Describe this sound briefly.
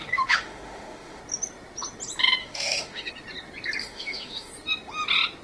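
Tui singing: phrases of sharp clicks, short whistles and quick chiming notes.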